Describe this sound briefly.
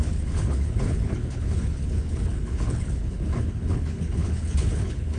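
Steady low drone of a London bus's engine and running gear heard from inside the cabin, with occasional faint clicks.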